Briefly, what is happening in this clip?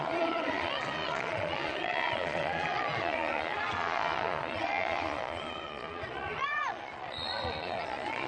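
Arena basketball game heard from courtside: steady crowd chatter with a ball bouncing on the hardwood and sneakers squeaking.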